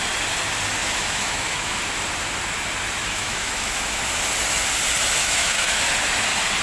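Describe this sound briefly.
Steady rain falling.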